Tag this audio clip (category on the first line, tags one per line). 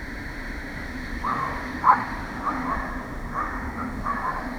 Soundscapes > Nature
weather-data
alice-holt-forest
raspberry-pi
artistic-intervention
data-to-sound
nature
sound-installation
Dendrophone
modified-soundscape
natural-soundscape
phenological-recording
field-recording
soundscape